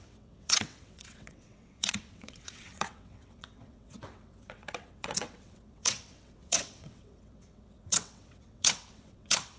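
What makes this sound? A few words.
slime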